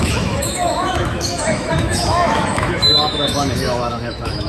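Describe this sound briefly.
A basketball bouncing on a hardwood court amid indistinct players' voices and calls, echoing in a large gym hall.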